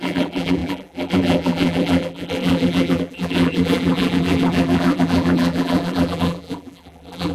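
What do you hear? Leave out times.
A bare reciprocating-saw blade held in the hand, sawing through drywall in quick back-and-forth strokes to cut out a box opening, in several runs with two short breaks.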